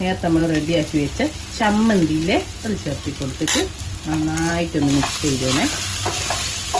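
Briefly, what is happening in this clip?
Wooden spatula stirring steamed rice dumplings in a sizzling steel pan of tempered mustard seeds and curry leaves.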